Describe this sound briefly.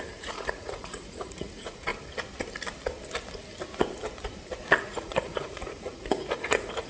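A person biting and chewing steamed snake, with many short crunchy clicks.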